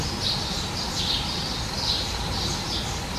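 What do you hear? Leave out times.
Common kingfishers calling.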